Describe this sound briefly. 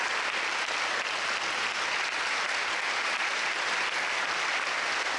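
A concert audience applauding, steady and dense.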